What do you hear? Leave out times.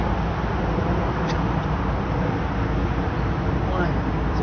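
Outdoor ambience: a steady low rumble of distant road traffic, with faint short high chirps now and then.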